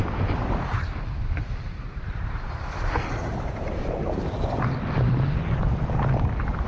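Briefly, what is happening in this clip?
Airflow buffeting a pole-mounted camera's microphone during a paraglider flight. It makes a loud, low rush of wind noise that swells and eases in uneven gusts.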